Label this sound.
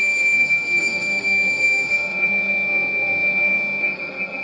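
tone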